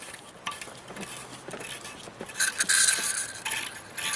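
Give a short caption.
Light metallic scraping and clinking as a steel ARP head stud is turned by hand into the threads of an aluminium Honda B-series engine block.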